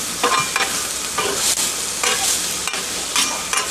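Diced zucchini, squash and onions sizzling on a Blackstone flat-top griddle, with a metal spatula scraping and clicking against the steel cooktop about eight times as the vegetables are pushed around.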